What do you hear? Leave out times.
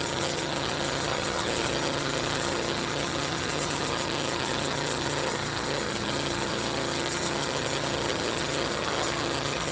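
Esteban 9-in-1 chopper-shredder-grinder running steadily under load, a loud continuous mechanical hum and whir as it grinds material into fine particles pouring from its outlet.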